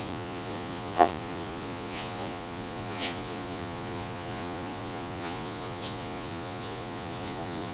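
Outdoor ballpark background noise with faint, scattered high chirps and one sharp smack about a second in.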